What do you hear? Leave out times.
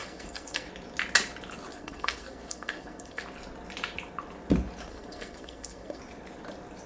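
A dog chewing raw meat: scattered wet smacking and clicking from its mouth.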